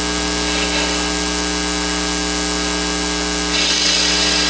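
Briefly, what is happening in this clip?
Steady electrical mains hum on the recording under quiet room tone.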